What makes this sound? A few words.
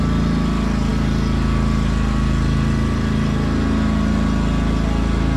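lawn mower engine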